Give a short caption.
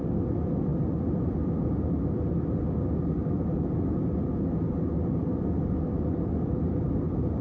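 Steady jet engine and airflow noise heard inside the cabin of an Airbus A321-200 airliner, a constant low rumble with a faint hum in it and no change in level.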